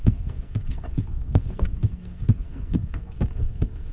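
Regular thumps, about three a second, of a foot stomping on the floor of a fishing boat, a noise made to draw white bass (sand bass) under the boat and keep them active. A low rumble runs underneath.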